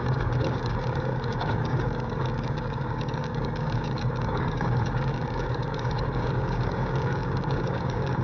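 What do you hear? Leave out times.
Polaris RZR side-by-side's engine running steadily under way on a dirt road, with scattered knocks and rattles from the rough gravel surface.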